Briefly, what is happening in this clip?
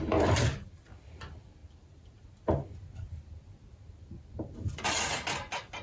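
Steel coat-hanger wire being cut with side cutters and handled on a wooden worktop.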